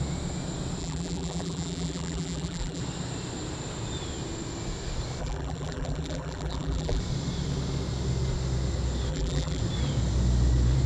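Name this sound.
car engine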